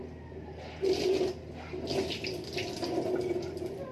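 Kitchen tap running into a sink while things are rinsed, with uneven splashing and scattered clinks, loudest about a second in.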